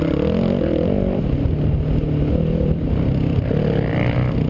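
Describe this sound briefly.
Dirt bike engine heard from the rider's helmet camera, revving up and falling back again and again as it is ridden hard over a rough dirt track.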